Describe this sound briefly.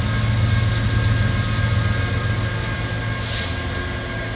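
Two Kansas City Southern diesel-electric locomotives rolling slowly toward the camera at the head of a freight train.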